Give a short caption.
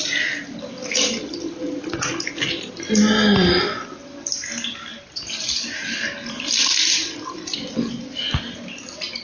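Water splashing and dripping in irregular bursts as a face is rinsed by hand with lukewarm water, washing off a tomato face mask.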